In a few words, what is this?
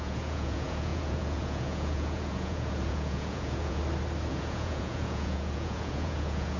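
boat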